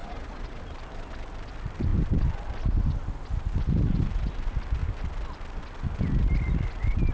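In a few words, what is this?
wind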